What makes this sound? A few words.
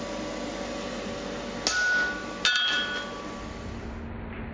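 hammer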